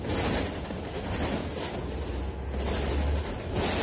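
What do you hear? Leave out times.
Scania OmniDekka double-decker bus under way, heard from inside the lower deck: the diesel engine's steady low drone, with constant rattling and clattering from the bus body and interior fittings.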